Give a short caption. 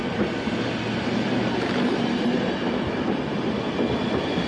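Passenger train pulling out under electric traction.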